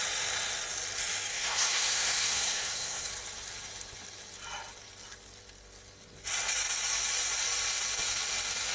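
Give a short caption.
Rice-flour batter poured by the ladleful into the hot, oiled cavities of a pitha mould pan.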